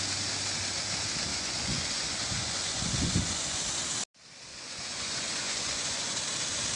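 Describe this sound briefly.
Rushing water of a partly frozen mountain waterfall, a steady dense hiss.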